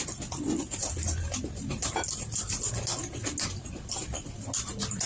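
Close-up eating sounds: a person chewing and handling food with her fingers, giving scattered, irregular soft clicks and lip smacks.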